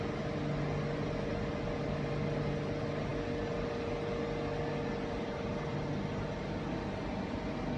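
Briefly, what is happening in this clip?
Electric commuter train standing at an underground platform, its onboard equipment humming steadily with a pulsing low drone.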